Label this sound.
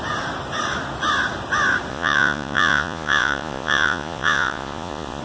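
crow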